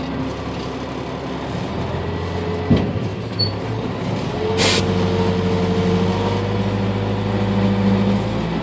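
A truck engine idling steadily, with a sharp knock about two and a half seconds in and a short hiss about four and a half seconds in. The engine's note shifts upward near the end.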